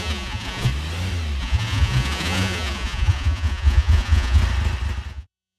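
Motorcycle engine revved up and down several times, each blip rising and falling in pitch over about a second, then cutting off suddenly near the end.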